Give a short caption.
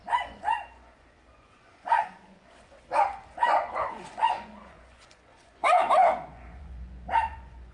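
Dogs barking repeatedly, about twenty sharp barks in irregular bunches.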